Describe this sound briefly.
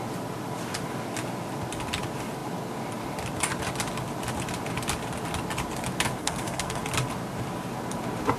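Typing on an iNote Fusion FS 86367KM wireless keyboard with pantograph (scissor-switch) keys: light, irregular key clicks.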